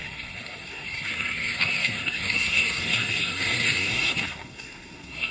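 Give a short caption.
Traxxas Summit RC truck's electric motor whining, rising and falling with the throttle as it drives over dry leaves, with the tyres rustling and crunching through them.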